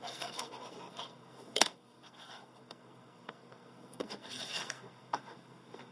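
Hand-cranked laser-cut plastic walker robot working: its cams and legs rub and rasp in two stretches, with one sharp click about two seconds in, the loudest sound, and a few smaller clicks later.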